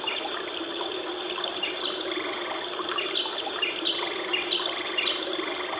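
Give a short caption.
Recorded nature sounds played by a Fisher-Price Sweet Little Lamb Cradle 'n Swing: birds chirping over a steady background.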